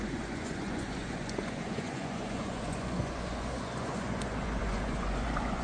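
Mountain stream flowing over stones, a steady wash of water noise, with a few light clicks on top.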